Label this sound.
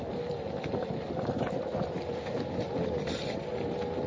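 electric skateboard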